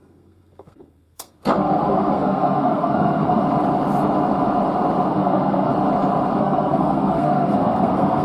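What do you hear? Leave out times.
Warco GH1322 lathe running steadily with a Burnerd collet chuck on the spindle: an even motor and gear hum with a steady whine.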